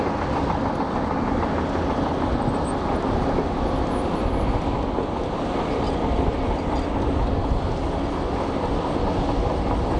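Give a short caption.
Shantui crawler bulldozer's diesel engine running steadily under load with its steel tracks clanking as the blade pushes rock and soil.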